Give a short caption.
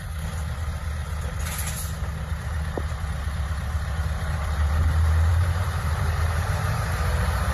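Scania S650 tractor unit's V8 diesel engine running at low revs as the truck moves slowly.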